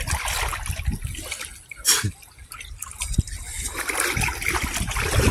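Feet wading through shallow seawater, the water splashing and trickling around the legs with each step. There is a brief sharp sound about two seconds in.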